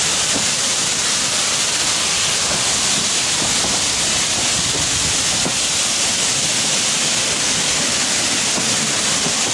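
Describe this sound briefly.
Four steam locomotives working hard together at the head of a train, heard from a carriage window: a steady, loud rush of exhaust and hissing steam with no separate beats standing out.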